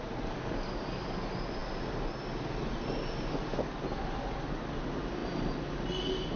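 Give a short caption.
Steady motorbike and city traffic noise heard from the back of a moving motorbike: engine, tyre and wind noise.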